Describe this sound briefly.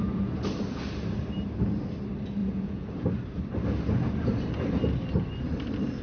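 Seoul Subway Line 4 train running across a bridge, heard from inside the passenger car: a steady rumble of wheels on rails.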